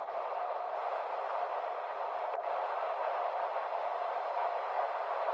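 Steady road and tyre noise of a car driving at expressway speed, heard from inside the cabin.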